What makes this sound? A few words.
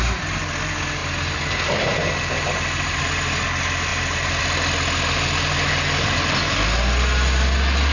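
garbage truck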